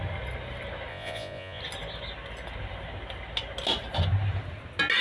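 Metal ladle clinking and scraping against a metal cooking pot: a sharp clink just under four seconds in, then a louder scrape and clatter near the end.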